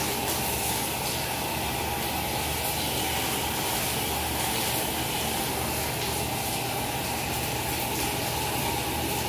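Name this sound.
shower spray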